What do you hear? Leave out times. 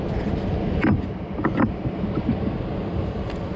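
Stones clacking against rock and against the bamboo pole as it is wedged upright among riverside boulders.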